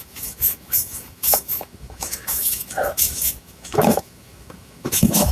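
Baseball trading cards sliding and flicking against one another as they are sorted by hand, a string of faint short rustles, with a louder knock about three and a half seconds in and a few more near the end.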